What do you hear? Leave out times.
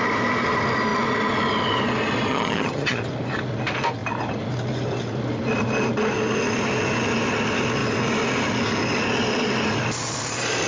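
Bandsaw running and cutting through the sprue of a cast aluminum base.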